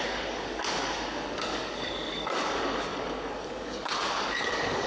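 Badminton rally: a racket strikes the shuttlecock three times, sharp hits about a second and a half apart, the last two the loudest. Short squeaks of shoes on the court floor come between the hits.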